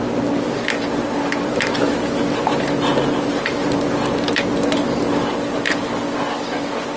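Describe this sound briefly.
Allen wrench turning the set screw back into a chrome Moen shower handle.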